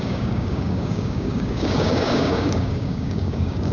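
Small sea waves washing on the shore, one swelling up about two seconds in.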